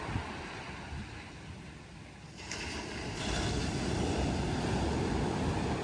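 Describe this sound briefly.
Pacific Ocean surf breaking on a sandy beach: the wash quietens for a moment.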